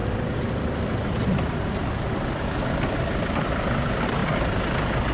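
Steady outdoor street noise with a few light clicks and knocks scattered through it.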